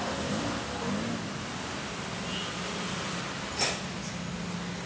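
Steady low background rumble, with a single sharp click a little under four seconds in.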